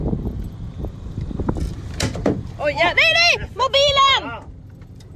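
A person screaming twice, high-pitched, each cry rising and falling in pitch, over a low steady rumble; a few sharp knocks come just before the screams.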